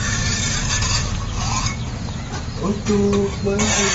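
A man singing a few held notes, starting about three seconds in, after a second or so of rustling noise.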